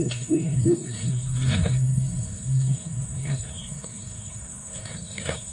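Steady high-pitched insect drone, with a few faint clicks and rustles as thin bamboo sticks are handled.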